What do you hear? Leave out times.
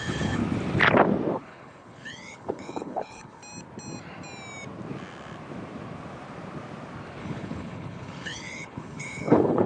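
Paragliding variometer beeping: a long steady beep.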